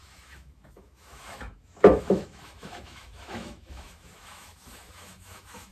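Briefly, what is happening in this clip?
Cloth rag rubbing back and forth across a damp tabletop, wiping it down with a vinegar cleaning solution in a steady run of scrubbing strokes.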